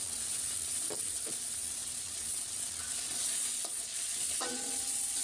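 Ground chilli spice paste sizzling in a metal wok while a spatula stirs it with a few knocks against the pan; one knock near the end rings briefly.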